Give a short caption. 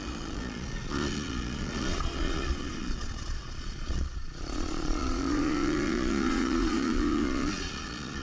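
KTM motocross bike engine, heard from on the bike, revving up and dropping back again and again as the throttle is opened and closed.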